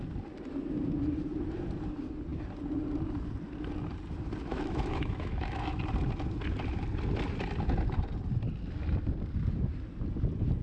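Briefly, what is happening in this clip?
Mountain bike riding down a trail: tyres rolling and the bike rattling over bumps, with wind rushing over the microphone.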